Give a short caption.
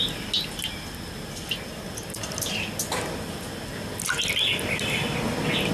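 Water dripping and small wet splashes into a steel basin as hands rinse and peel the membrane off a raw pig brain, in short irregular clicks. Birds chirp in short clusters in the background.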